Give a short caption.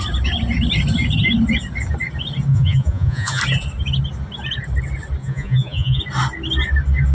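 Newly hatched Muscovy ducklings peeping in many short, high chirps, faint throughout, with two sharp clicks along the way.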